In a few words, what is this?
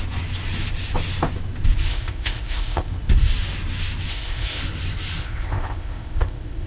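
whiteboard eraser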